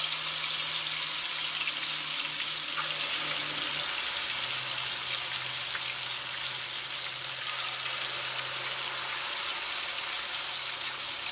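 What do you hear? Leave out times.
Marinated chicken pieces deep-frying in hot oil: a loud, steady sizzle with many small crackles, starting as the first piece goes into the oil.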